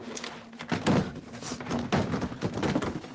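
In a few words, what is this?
scuffle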